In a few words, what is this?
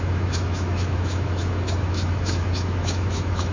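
brush on paper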